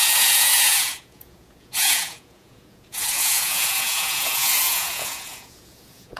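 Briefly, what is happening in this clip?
Lego Technic XL motor driving a four-wheel-drive crawler through its plastic gears.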